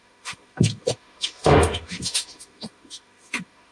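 Steel-tip darts being pulled out of a bristle dartboard: a run of short sharp clicks and knocks, with one heavier knock about halfway through.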